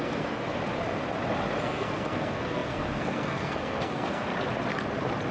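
Articulated city tram running past on street track amid idling and moving road traffic, a steady, even rumble with no distinct events.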